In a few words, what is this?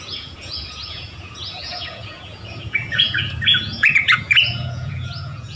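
bulbul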